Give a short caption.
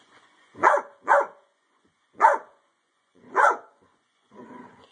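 A yellow Labrador retriever barking at a remote-controlled toy car.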